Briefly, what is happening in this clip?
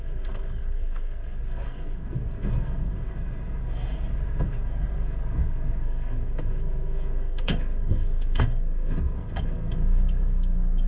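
Suzuki EECO's 1.2-litre four-cylinder engine running as the van drives, under a steady low rumble of road noise.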